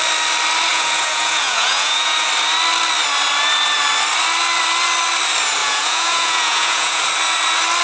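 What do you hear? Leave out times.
McCulloch electric chainsaw running with a steady motor whine.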